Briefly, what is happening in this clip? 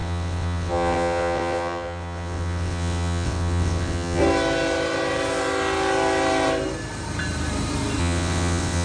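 Freight locomotive air horn sounding a chord of several steady tones in the grade-crossing pattern.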